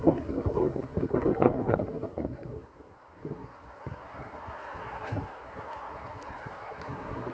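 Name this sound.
wind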